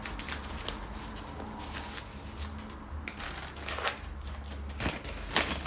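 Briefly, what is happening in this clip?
Stiff, papery sego gele headwrap fabric rustling and crinkling as hands press, tuck and pull it into shape on the head.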